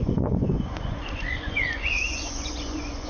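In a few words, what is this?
birds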